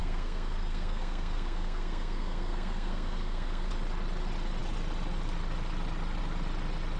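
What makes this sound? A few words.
bus engine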